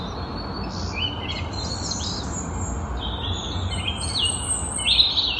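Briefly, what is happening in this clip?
Birds chirping and singing, many short high calls overlapping one another throughout, over a steady low hiss.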